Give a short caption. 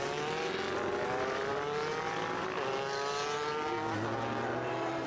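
Classic racing motorcycle engines accelerating hard, their pitch rising in long sweeps.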